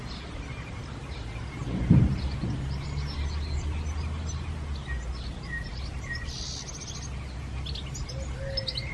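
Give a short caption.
Small garden birds chirping and calling at intervals over a steady low rumble.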